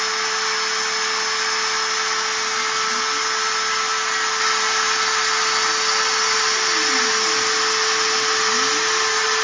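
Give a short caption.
Stepcraft 840 CNC router engraving a wooden board: the router spindle runs with a steady whine and a cutting hiss. Occasional rising and falling tones sound as the head moves from one stroke to the next.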